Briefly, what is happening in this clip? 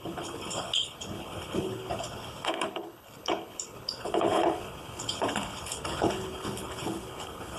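Steel slotted spoon knocking and scraping against a steel kadai as fried vadas are lifted out of the oil, with a few clinks against a plate: a string of separate clatters, some with a short metallic ring.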